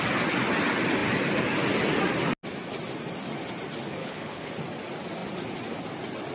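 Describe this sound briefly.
Fast-flowing muddy floodwater rushing through a street, a dense steady noise of churning water.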